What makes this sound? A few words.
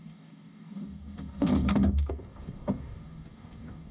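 landing net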